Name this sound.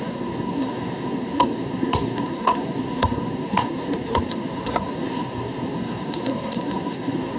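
chopping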